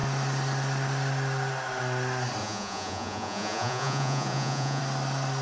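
Construction drilling machine running loud and steady with a droning hum over a harsh hiss; about one and a half seconds in its pitch sags, then climbs back up to full speed about two seconds later.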